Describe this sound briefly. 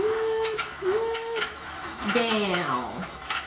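Wordless vocalizing: a voice slides up into three short held notes.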